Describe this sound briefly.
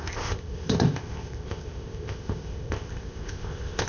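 Trading-card hobby box and its foil packs being opened by hand: irregular crinkling, rustling and tearing of plastic wrap and foil, with a few sharp snaps, over a steady low hum.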